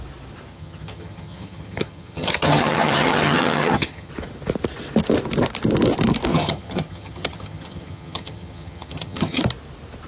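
Two bursts of rustling, scraping noise, each about a second and a half long, with scattered clicks and taps between them.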